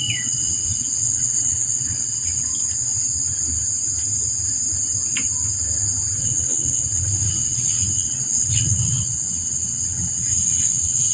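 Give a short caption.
Steady high-pitched drone of insects, unbroken throughout, over a faint low rumble with a few soft clicks.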